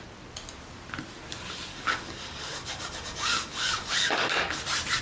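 Glued covering paper being rubbed and pressed flat onto a cardboard box to push out the air. It makes a series of short rustling scrapes, sparse at first and busier in the last two seconds, with one sharp tap about a second before the end.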